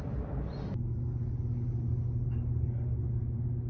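Steady low mechanical hum. During the first second a rushing noise lies over it, then cuts off abruptly.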